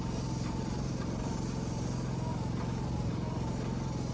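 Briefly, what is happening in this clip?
Small portable generator engine running steadily under load, powering an airless spray rig.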